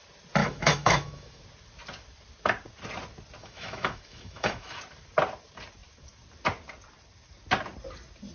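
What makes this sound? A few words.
cookware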